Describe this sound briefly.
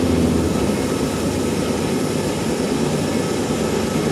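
Union Pacific diesel-electric locomotives pulling a loaded eastbound coal train up Kirkwood hill, their engines working under load as they pass close by. The engine noise is loud and steady.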